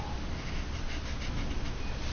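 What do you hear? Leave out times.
Paintbrush strokes on paper, a soft intermittent scratching, over a low steady hum.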